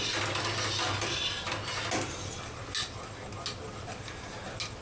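A stirring rod swishing through Parmesan curds and whey in a steel cheese pot, with a few sharp clinks as it knocks the pot, the loudest a little past the middle.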